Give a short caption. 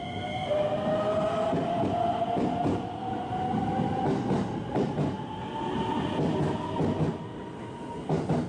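JR West 225 series electric train pulling out of the station: the motors' whine rises steadily in pitch as it accelerates, with wheels clicking over the rail joints.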